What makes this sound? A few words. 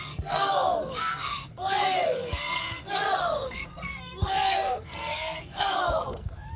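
cheerleaders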